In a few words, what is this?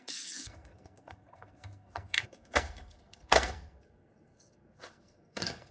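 cordless screwdriver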